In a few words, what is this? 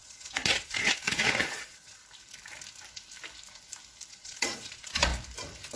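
spaghetti stirring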